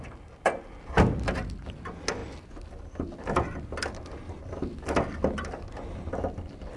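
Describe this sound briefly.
Hand rivet squeezer pulling rivets through an aluminium wing rib and angle bracket: a series of irregular sharp clicks and metallic knocks as the tool is worked and shifted against the aluminium.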